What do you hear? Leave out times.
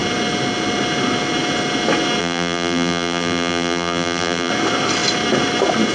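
Steady room hum and hiss.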